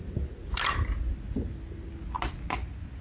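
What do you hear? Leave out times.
Plastic toy fruit pieces and a toy plastic knife clicking and knocking together as the pieces are cut and pulled apart: about six short, sharp clicks.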